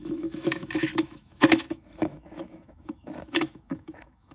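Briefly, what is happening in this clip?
Tools and metal fittings being handled.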